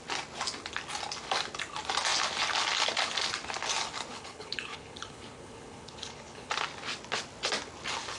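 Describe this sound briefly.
Dry Lucky Charms cereal and marshmallows crunched and chewed in several bouts.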